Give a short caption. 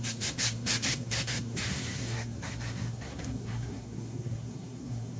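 Small precision screwdriver driving tiny screws into an LG G3's plastic midframe.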